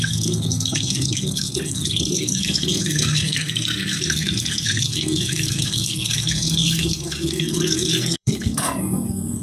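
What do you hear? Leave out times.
Water pouring steadily and splashing into a partly filled concrete fish pond as it is refilled.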